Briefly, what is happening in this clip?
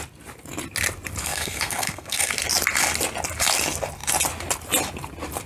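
Close-miked eating: scattered mouth clicks and smacks.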